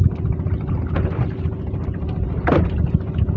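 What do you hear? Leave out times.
Wind buffeting the microphone over small waves lapping against the hull of a small boat, with a faint steady hum underneath.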